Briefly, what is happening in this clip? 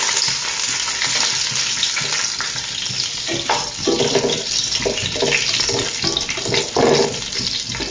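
Whole spices, green chillies and fried onions sizzling in hot ghee in a non-stick pot, while a silicone spatula stirs them, scraping across the pan in repeated strokes.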